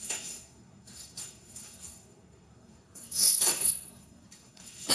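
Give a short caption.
Small metal parts and hand tools clinking and clattering while being handled on a workbench.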